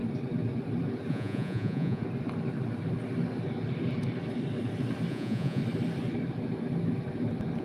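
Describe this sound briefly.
Stir-frying in a wok: a steady low rumble throughout.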